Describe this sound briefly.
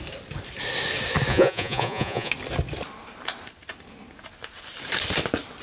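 Plastic protective film being handled, torn and pressed over the ends of steel roller drums: faint, scattered crinkling and tearing rustles with occasional sharp taps.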